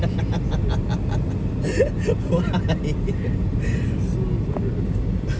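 Steady low road and engine rumble of a moving car, with quiet voices partway through.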